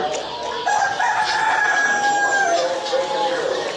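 A rooster crowing once, starting about a second in and lasting about two and a half seconds, dropping in pitch at the end, over a murmur of voices.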